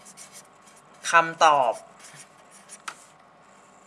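Pen writing strokes, short scratchy sounds in several bursts, with a brief spoken sound about one and a half seconds in and a small click near the end.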